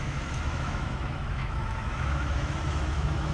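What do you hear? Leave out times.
Steady low rumble of a motor vehicle running nearby, with faint steady tones over it.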